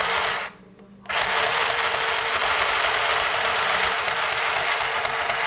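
Michley Double Stitch mini sewing machine stitching fabric, running with a fast, even clatter of needle strokes. It stops briefly about half a second in, runs again for about four and a half seconds, and stops near the end.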